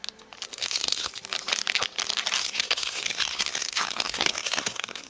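Foil wrapper of a Pokémon trading card booster pack crinkling and crackling as the pack is opened and handled: a dense run of small crinkles that starts about half a second in and stops just before the end.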